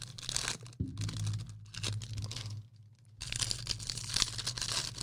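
Trading-card pack wrappers being torn open and crinkled by hand, in rustling bursts with a short pause about three seconds in.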